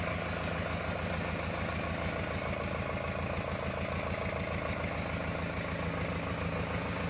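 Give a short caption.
Rebuilt JCB 444 four-cylinder diesel engine running steadily at idle on the workshop floor during its test run after repair.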